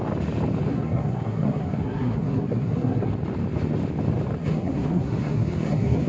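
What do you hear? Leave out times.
Steady engine drone and road noise of a moving vehicle, heard from on board, unchanging throughout.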